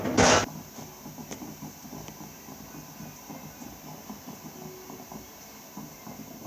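A short, loud burst of handling noise about half a second in as the phone camera is moved, then quiet kitchen room noise with a faint steady hiss.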